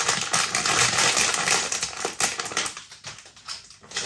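Crinkly plastic snack packet of Bombay mix being pulled open: a dense crackling rustle that dies away to a few scattered ticks about three seconds in.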